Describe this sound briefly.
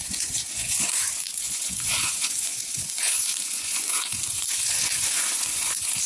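Lamb steaks on metal skewers sizzling over a wood and charcoal fire, with the fire crackling and popping.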